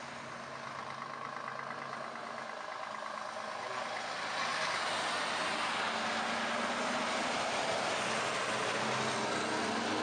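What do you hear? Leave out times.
Heavy trucks driving past one after another, diesel engines pulling away and coming closer.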